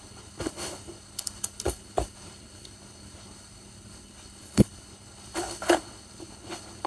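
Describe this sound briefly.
Small plastic and metal parts of a Fiat 500 flip key fob being handled and fitted together: scattered faint clicks and taps.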